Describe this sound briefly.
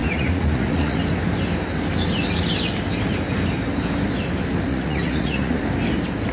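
Outdoor ambience of birds chirping in many short, high calls scattered throughout, over a steady low hum and background noise.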